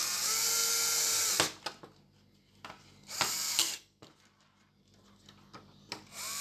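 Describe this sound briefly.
Cordless drill-driver driving screws into a circuit board's mounts in bursts.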